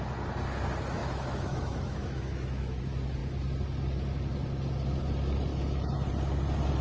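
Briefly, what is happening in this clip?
Military vehicles driving past.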